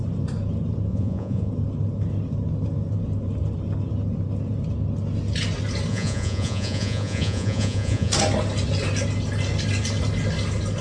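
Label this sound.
hum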